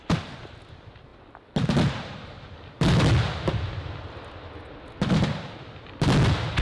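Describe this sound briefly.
Aerial firework shells bursting in the sky one after another.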